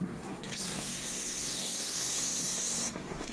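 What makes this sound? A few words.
spray paint can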